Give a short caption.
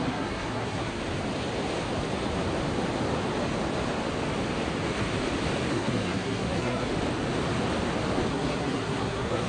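Sea waves breaking and washing up a sandy beach.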